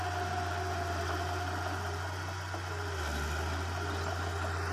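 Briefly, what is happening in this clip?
Komatsu crawler bulldozer's diesel engine running while it pushes earth fill.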